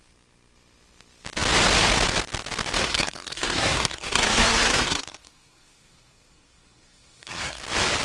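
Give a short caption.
Bursts of loud static hiss from an analog FPV video downlink as its signal breaks up.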